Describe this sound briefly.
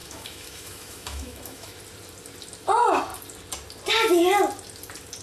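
Eggs frying in a pan with a steady sizzle.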